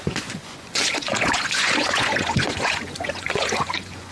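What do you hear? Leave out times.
Canoe being launched from a rocky shore: irregular knocks and scrapes of a paddle and gear against the hull.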